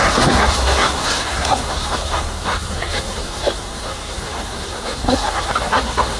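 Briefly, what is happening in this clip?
A Bernese Mountain Dog and a Czechoslovakian Wolfdog play-wrestling, with dog panting and many short scuffs and rustles throughout.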